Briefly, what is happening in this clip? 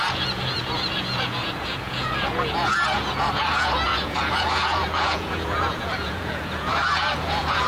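A flock of Canada geese honking.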